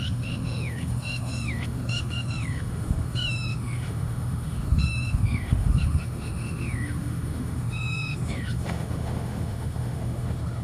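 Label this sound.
bird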